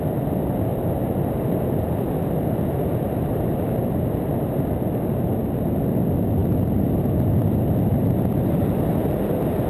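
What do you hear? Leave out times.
Wind rushing over a microphone mounted on a hang glider in flight: a loud, steady, rumbling buffet with no engine tone.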